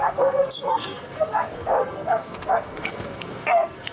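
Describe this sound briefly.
Dogs barking in a rapid run of short, sharp barks.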